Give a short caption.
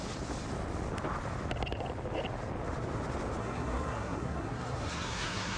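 Wind buffeting the microphone of a skier's action camera on a fast downhill run, with the hiss of skis on packed snow.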